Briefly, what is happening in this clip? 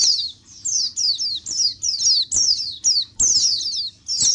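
A crowded cage of dozens of white-eyes (pleci) chirping all at once: a loud, dense chorus of rapid, high, falling twitters that overlap without letup.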